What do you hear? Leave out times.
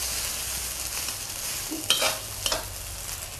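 Cold cooked rice with diced carrot and shiitake stir-frying in an aluminium wok: a steady sizzle.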